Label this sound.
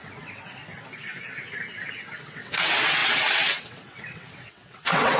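pouring water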